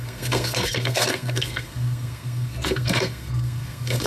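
A VHS tape case being handled and turned over in the hand: scattered light clicks and rustles of the case, over a steady low hum.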